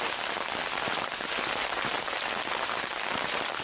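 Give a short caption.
Steady rain falling: an even hiss with many separate drop hits throughout.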